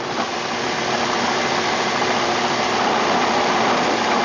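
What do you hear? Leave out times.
Small Craftsman (Atlas-type) metal lathe running steadily, its four-jaw chuck spinning while a starter drill in the tailstock chuck drills into the workpiece.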